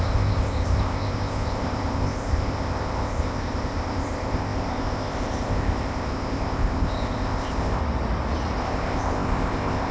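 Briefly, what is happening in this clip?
A steady low rumble with faint, high bird chirps scattered through it.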